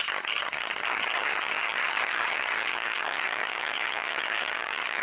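A seated audience of students clapping, a dense, steady applause of many hands that holds at the same level throughout.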